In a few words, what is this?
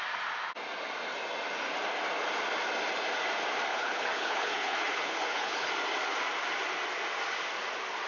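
passenger train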